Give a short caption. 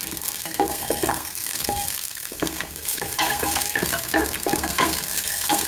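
Shallots and garlic cloves sautéing in a little oil in a stainless steel pan, a steady sizzle, while being stirred, with many small clicks and scrapes of the utensil and the pieces against the metal.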